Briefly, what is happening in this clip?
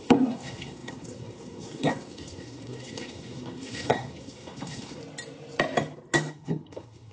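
Non-stick pots and lids being washed by hand in a stainless steel sink: a soapy sponge scrubbing, pots and lids knocking and clinking against the sink, and tap water running.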